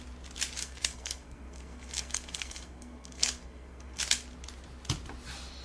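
Plastic 3x3 puzzle cube being turned by hand: quick groups of rasping clicks as its layers are twisted through an algorithm. A soft thump a little after five seconds in as the cube is set down on the mat.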